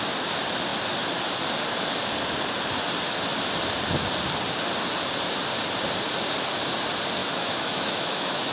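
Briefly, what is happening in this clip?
River water cascading over a series of rock ledges and boulders in a waterfall, a steady, unbroken rushing and splashing.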